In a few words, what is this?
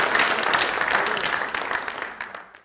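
applause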